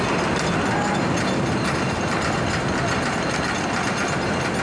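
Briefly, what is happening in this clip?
Wooden roller coaster train rumbling and clattering along its wooden track.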